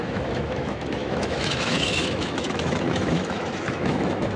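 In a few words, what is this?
steam train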